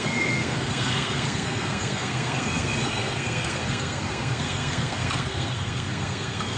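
Steady rumble of road traffic, with oil sizzling in a wok where battered fritters are deep-frying. A single sharp click comes about five seconds in.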